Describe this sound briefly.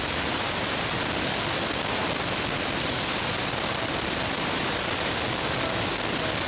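Niagara Falls' curtain of water pouring past the tunnel portal: a loud, steady rush of falling water.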